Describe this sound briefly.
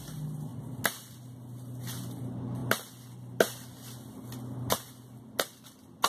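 Black Legion survival machete chopping through green leafy tree branches.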